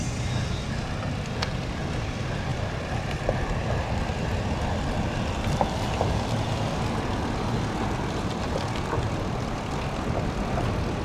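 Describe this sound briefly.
Steady low wind noise buffeting a windscreened microphone on a road bike in motion, with tyre and road noise underneath.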